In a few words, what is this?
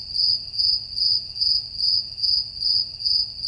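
cricket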